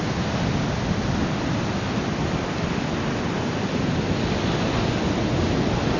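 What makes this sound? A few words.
jet engine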